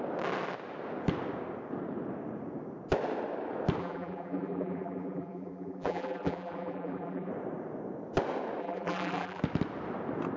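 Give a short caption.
A BIG brand 'Lightning' consumer firework cake firing.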